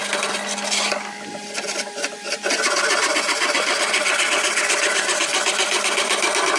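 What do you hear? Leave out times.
Pull saw cutting a wooden board in fast, steady strokes, its teeth rasping.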